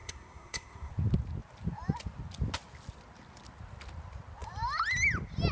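Children's rubber rain boots stamping and splashing in a shallow puddle on concrete, in irregular splashes. A small child gives a high-pitched squeal about four and a half seconds in.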